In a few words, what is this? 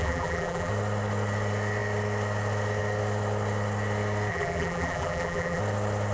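winch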